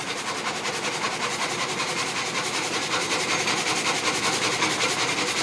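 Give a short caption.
Sawmill gang saw (frame saw) running, its reciprocating blades cutting through a log in a fast, steady, rhythmic clatter.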